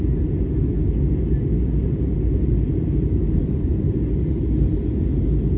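Steady low rumble of jet airliner cabin noise, engines and rushing air heard from a window seat, as the plane descends on its approach to land.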